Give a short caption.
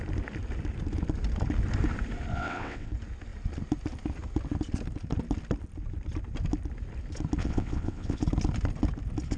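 Mountain bike riding down a rough dirt singletrack: tyres rolling and crunching over dirt and stones, the bike rattling and knocking over bumps, with wind rumbling on the microphone.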